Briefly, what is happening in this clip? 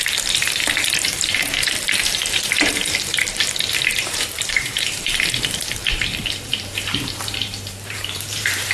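Hot oil sizzling and crackling as besan-battered stuffed green chillies (mirchi bajji) deep-fry in a clay pot, with now and then a tap of a slotted spatula as they are lifted out.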